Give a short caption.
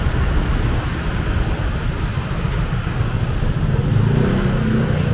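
Steady city street traffic noise, a continuous low rumble of passing vehicles.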